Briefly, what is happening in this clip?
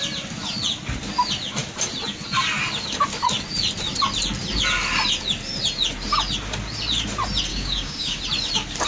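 Caged chickens clucking, with short high falling chirps repeating rapidly throughout.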